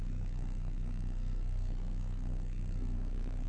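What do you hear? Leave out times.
Car-audio subwoofer system playing a steady, very deep bass tone at high volume, heard inside the car's cabin.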